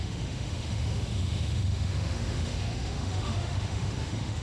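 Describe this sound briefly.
Steady low outdoor rumble of an urban background.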